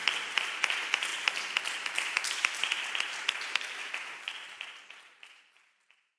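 Audience applauding, a dense patter of many hands clapping that fades out about four and a half to five and a half seconds in.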